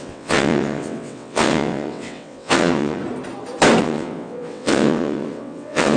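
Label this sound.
door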